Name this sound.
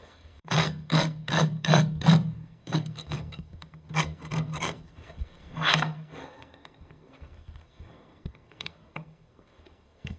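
hoof rasp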